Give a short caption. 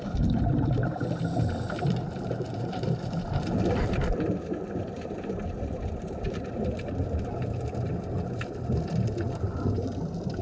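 Muffled underwater sound picked up through a camera's waterproof housing: a steady low rumble.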